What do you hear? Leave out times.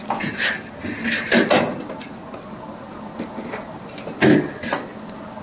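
Scattered light knocks and scuffs against a door.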